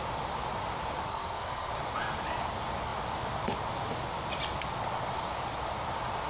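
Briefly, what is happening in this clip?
Evening insects.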